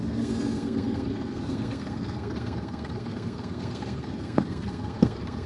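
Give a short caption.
A small engine idling steadily.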